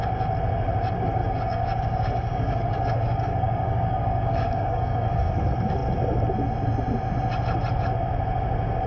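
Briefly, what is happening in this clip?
Steady mechanical hum with a droning tone, heard underwater beside a big container ship's hull and propeller.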